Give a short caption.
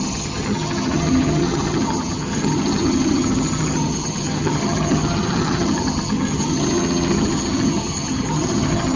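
Richpeace large-format CNC sewing machine running steadily, its needle stitching through heavy upholstery material as the sewing head travels across the clamped work.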